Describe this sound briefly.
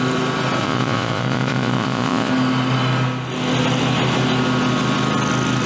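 Zero-turn riding lawn mower running steadily while cutting grass, a constant engine hum under the hiss of the blades.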